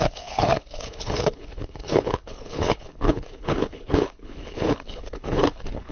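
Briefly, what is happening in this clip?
Crushed ice crunching as it is bitten and chewed close to the microphone, a rapid, unbroken run of crunches.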